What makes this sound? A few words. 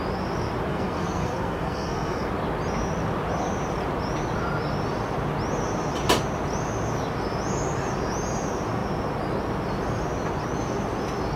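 birds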